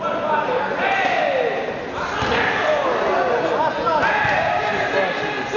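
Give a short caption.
Several people shouting over one another, loud calls with sharply falling pitch, in a large arena hall, with a thud or two of blows landing in the ring.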